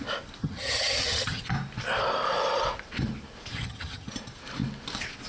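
A person breathing hard with effort, with two long heavy breaths, while a solid honeycomb rubber scooter tire is forced onto its wheel rim by hand. Two sharp knocks come about one and a half and three seconds in.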